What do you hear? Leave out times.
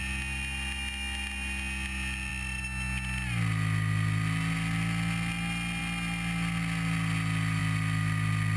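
Onboard sound of a GWS SlowStick's electric motor and propellers, a steady whine made of several fixed pitches.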